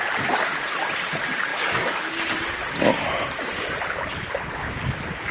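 Small lagoon waves lapping steadily on a sandy beach, with wind blowing over the microphone.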